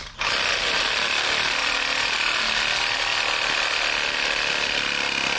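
Cordless reciprocating saw with a long metal-cutting blade sawing through thick-walled class 7 PVC pipe. A short burst at the start and a brief stop just under half a second in, then steady cutting.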